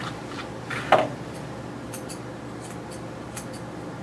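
Grooming shears snipping dog hair: a handful of short, light, irregularly spaced snips, with one slightly louder sound about a second in.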